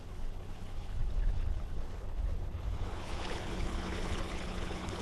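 Small boat moving through water, with the steady electric hum of a bow-mounted trolling motor that gains a higher tone about two and a half seconds in. Wind buffets the microphone.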